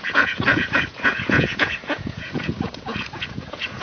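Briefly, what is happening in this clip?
A flock of mallards quacking in bursts of quick, short calls while they feed, with quieter spells between the bursts.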